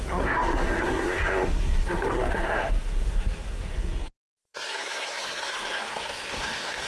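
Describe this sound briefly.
Camel grunting and groaning in a few drawn-out calls over a low rumble. After a break, a flock of mallard ducks quacks over the steady rush of flowing water.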